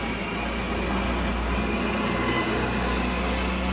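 Alexander Dennis Enviro400 double-decker bus driving past close by, its diesel engine a steady low drone over road noise.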